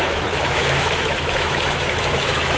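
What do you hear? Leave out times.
Fast-flowing stream rushing steadily, with water swirling around close by.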